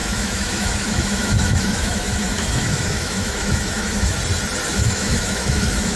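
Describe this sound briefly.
Ivatt Class 2MT tank locomotive No. 41241 standing in steam, hissing steadily with a low hum beneath, with a few soft low bumps.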